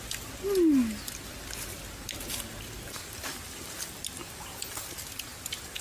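A single short falling call about half a second in. Then faint scattered clicks and smacks of grilled fish being picked apart and chewed.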